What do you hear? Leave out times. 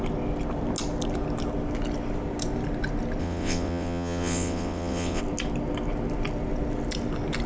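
Close-up chewing of sauced corn on the cob, with many short crunchy clicks of the kernels, over a steady low hum.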